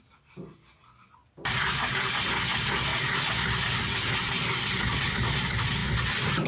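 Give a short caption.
A water stone being flattened.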